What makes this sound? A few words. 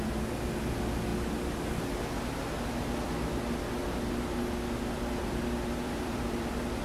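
ship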